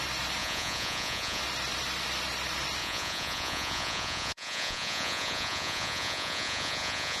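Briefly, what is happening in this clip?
Band sawmill running and sawing through a large trembesi (rain tree) log: a steady machine hum under a loud, even hiss from the blade.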